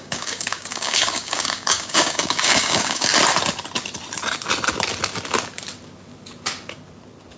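Crinkling and tearing of a trading card pack's wrapper as it is opened by hand: dense crackling for about five seconds, then a few light clicks as it settles.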